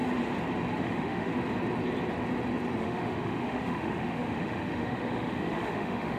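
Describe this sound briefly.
Freight train of covered hopper cars rolling past close by: steady rumble of steel wheels on the rails.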